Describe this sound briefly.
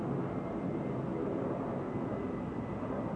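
Jet airliner flying overhead.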